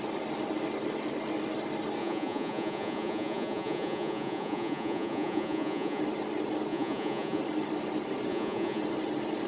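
A steady mechanical hum with an even hiss, from a fan running in the kitchen.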